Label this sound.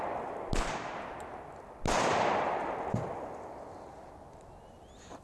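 firecracker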